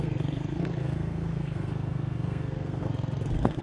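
A small motorcycle engine running steadily with an even pulsing hum, easing off toward the end. There is a single thump about three and a half seconds in.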